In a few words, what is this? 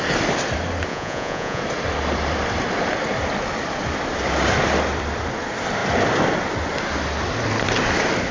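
lake waves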